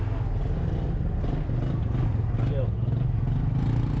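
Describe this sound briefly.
Motorcycle engine of a sidecar tricycle running steadily under way, a continuous low drone.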